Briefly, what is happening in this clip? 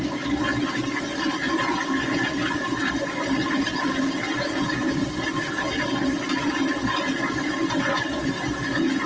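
Commercial toilet's chrome flushometer valve running on, water streaming steadily into the bowl without shutting off: a long, never-ending flush. A steady rush of water with faint steady tones in it.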